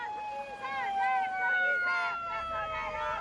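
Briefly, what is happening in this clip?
A loud handheld air horn held in long blasts.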